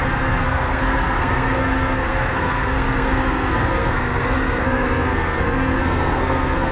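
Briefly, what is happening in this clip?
Minimotors Dualtron Thunder electric scooter riding at a steady speed: a steady whine from its hub motors over a constant rumble of wind and road.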